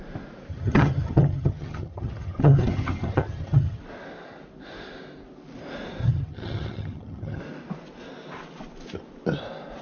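A person moving about a small room with a chest-mounted camera: a few dull thumps and knocks, the loudest a little over half a second in and around two and a half seconds in, over light rustling and breathing close to the microphone.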